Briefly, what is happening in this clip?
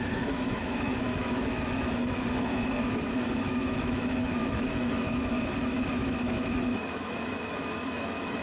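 Sintron Kossel Mini delta 3D printer's motors running.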